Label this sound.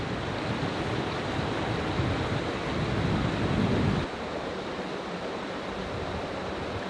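stream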